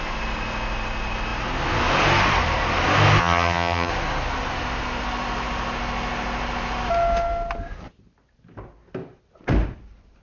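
A Chevy Malibu's 3.1-litre V6 runs steadily without the lifter tick, its reconditioned lifters now quiet. The sound swells briefly about two seconds in and stops abruptly near the end, followed by a few separate knocks.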